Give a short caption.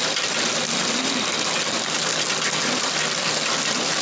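Small hail falling on a wooden deck and lawn: a dense steady hiss peppered with many sharp little ticks of pellets striking the boards.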